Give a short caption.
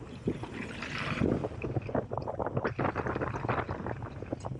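Mountain bike riding fast down a dirt trail: tyres rumbling over packed dirt, with frequent sharp knocks and rattles from the bike over bumps and wind rushing over the microphone.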